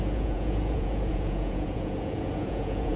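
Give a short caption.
Interior of an MTR Island Line Q-Train car running in the tunnel: a steady low rumble of wheels and running gear with a constant hum.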